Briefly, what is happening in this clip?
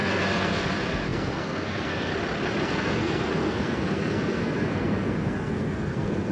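Toyota Land Cruiser HZJ79's diesel engine running steadily with rumbling road noise, heard from the vehicle.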